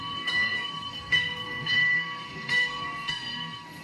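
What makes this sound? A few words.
steam locomotive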